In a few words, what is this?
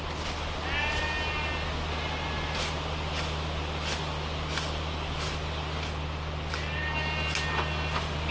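livestock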